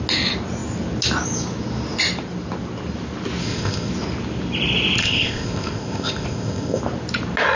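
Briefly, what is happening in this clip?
Chewing, with metal cutlery clinking and scraping against a plate in sharp clicks, ending in a quick run of knife-and-fork clicks as food is cut.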